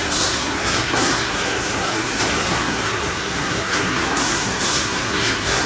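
Steady din of a factory packaging line, with conveyor belts and machinery running and short, sharp hisses repeating every second or so.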